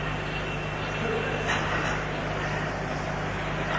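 Steady hiss with a low, even hum underneath: the background noise of the recording.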